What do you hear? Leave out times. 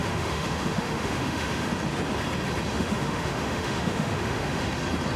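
Coal hopper cars of a long freight train rolling past at close range: a steady rumble and clatter of steel wheels on the rails, with a faint high steady whine.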